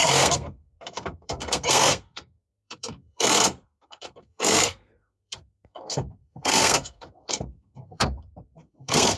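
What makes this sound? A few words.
impact driver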